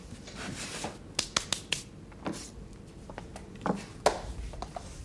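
Footsteps and handling noise on a hard floor: irregular sharp clicks and light knocks, a quick cluster about one and a half seconds in and two more around four seconds.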